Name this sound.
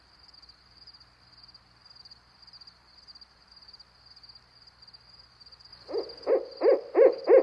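owl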